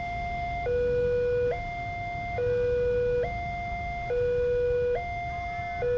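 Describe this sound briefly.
Indonesian railway level-crossing warning siren sounding its two-tone alarm from the pole loudspeaker.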